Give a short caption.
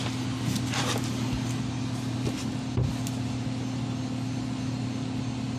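A steady low hum with a few scattered knocks and bumps as someone climbs up and moves about on a plywood floor.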